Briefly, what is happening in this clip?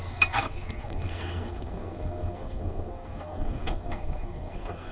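Grey plastic junction-box lid being fitted by hand.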